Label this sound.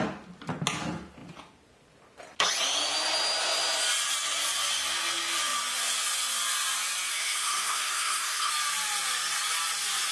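power saw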